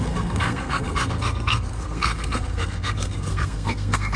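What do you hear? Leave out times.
A pit bull-type dog panting with its mouth open as it rolls on its back in dry dirt and leaves, with scuffling and crackling from its body and the leash on the ground.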